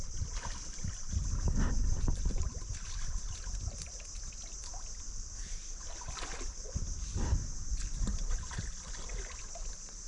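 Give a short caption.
Steady high-pitched drone of insects.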